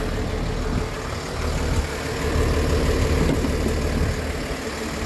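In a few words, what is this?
diesel engine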